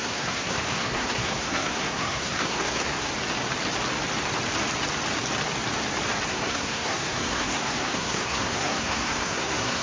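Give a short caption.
Steady thunderstorm rain falling on surfaces, an even hiss that holds at the same level throughout.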